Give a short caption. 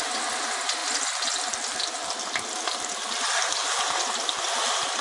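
Marinated kingfish steaks sizzling as they shallow-fry in hot oil in a frying pan: a steady hiss with fine crackling that starts suddenly as the fish goes into the oil.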